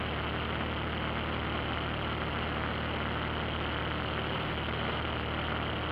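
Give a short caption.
Light high-wing airplane's engine running steadily in level flight, heard from inside the cabin as an even drone with a constant hiss over it.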